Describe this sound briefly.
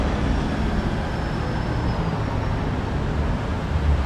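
City street traffic noise, with a vehicle engine running close by.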